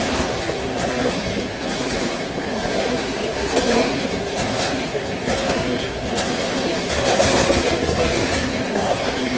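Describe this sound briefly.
Loaded coal hopper cars rolling past, their steel wheels clattering over the rail joints in a steady rhythm.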